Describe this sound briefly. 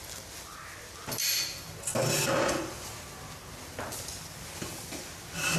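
A wooden chair pulled out and scraped across a hard floor as a man sits down at a table. There are four separate knocks and scrapes.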